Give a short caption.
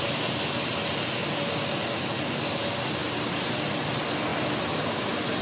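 Steak sizzling on a hot grill.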